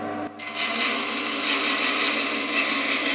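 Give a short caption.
JIB BAS 312 bandsaw motor running with a steady, fairly quiet hum.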